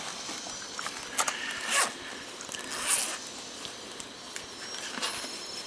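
Zipper on a fabric bag being pulled open in a few quick rasps, the loudest about two and three seconds in, with the rustle of hands rummaging inside the bag.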